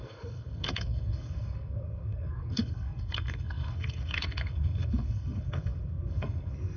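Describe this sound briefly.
Sharp clicks and knocks from plastic terminal covers and cables in a vehicle battery box being handled.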